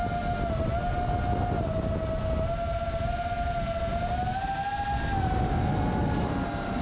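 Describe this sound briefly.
Small quadcopter drone's electric motors and propellers whining at a steady high pitch that drifts slowly up and down, heard from on board with a rushing noise of air beneath.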